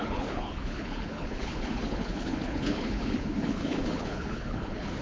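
Steady low rumble of city background noise, with faint voices of passers-by.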